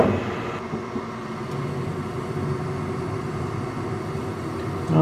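Concord CG80 gas furnace running with its burner lit: a steady mechanical hum.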